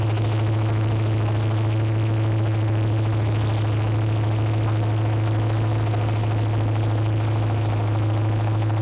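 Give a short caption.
Massey Ferguson MF 1155 diesel tractor engine under full load as it drags a tractor-pulling sled, a loud steady drone that holds its pitch.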